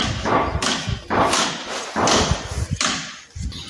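A metal spoon scraping and smoothing wet cement mortar inside a small manhole chamber, in repeated strokes about two-thirds of a second apart. The strokes stop a little after three seconds in, and a single sharp click comes just before the end.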